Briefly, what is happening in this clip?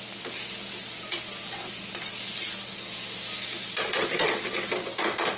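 Chorizo, onion and garlic sizzling in a hot oiled frying pan while a long metal spoon stirs, clicking and scraping against the pan.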